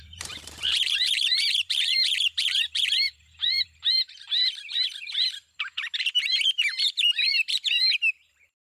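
Sooty-headed bulbul held in the hand, screaming in distress: a fast, harsh string of short, arched calls that breaks off near the end.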